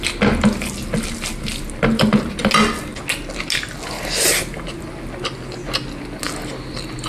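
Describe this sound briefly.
Close-miked eating sounds.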